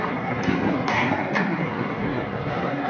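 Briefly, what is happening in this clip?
Busy indoor batting cage: a steady din of background voices and noise, with a few sharp knocks of baseballs off bats and into the cage netting.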